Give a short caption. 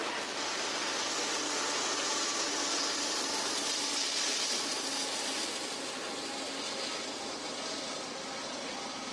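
Freight train of covered hopper cars rolling past close by, steel wheels clicking over the rail joints with a faint wheel squeal.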